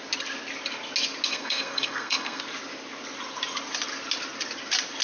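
A knife scraping and tapping crushed garlic off a metal garlic press, giving a string of sharp metallic clicks and taps at irregular intervals.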